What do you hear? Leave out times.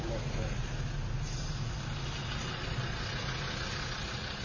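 Car road noise heard from inside the cabin while driving through town traffic: a steady low engine and tyre rumble.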